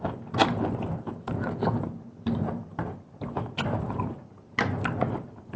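Close-up chewing and eating sounds of a prawn and clam meal: a run of short, quiet bursts about one or two a second.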